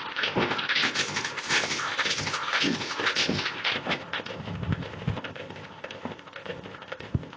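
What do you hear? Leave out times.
Wire stitching machine stapling notebook spines.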